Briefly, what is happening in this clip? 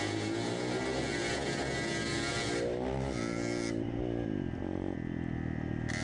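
Pit bike engine being ridden hard: it revs up with the pitch climbing, eases off as the throttle closes, and pulls up again, several times over.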